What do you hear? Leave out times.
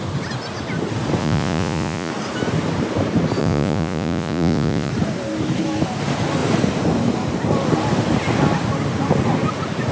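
Surf breaking and washing up a sandy beach, mixed with wind buffeting the microphone.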